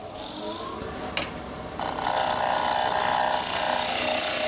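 Hand brushing wood shavings off a lathe tool rest, with a click about one and a half seconds in. Then, from about two seconds in, a bowl gouge cuts into the inside of a bowl spinning on a wood lathe, a steady scraping hiss of shavings being cut.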